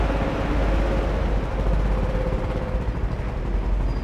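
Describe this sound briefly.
Motor scooter running as it is ridden along a road, with other traffic going past.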